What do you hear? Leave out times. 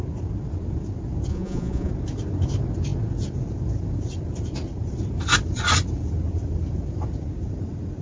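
Metal putty knife scraping and tapping as wall putty is spread on a wall and worked off a metal plate, in many short strokes over a steady low rumble.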